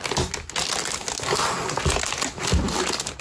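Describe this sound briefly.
Clear plastic shrink-wrap crinkling and crackling as hands grip and turn over a wrapped cardboard ration box.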